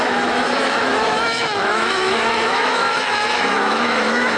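Engines of several kart cross racing buggies running together, their overlapping notes rising and falling as the drivers work the throttles around the dirt track.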